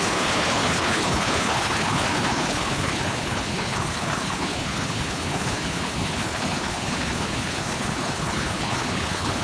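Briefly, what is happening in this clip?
Steady rush of river water pouring over cascades and small waterfalls.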